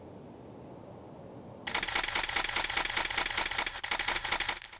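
A low steady rumble, then about one and a half seconds in, the dense, rapid clicking of many camera shutters starts suddenly, a paparazzi crowd photographing, and thins out near the end.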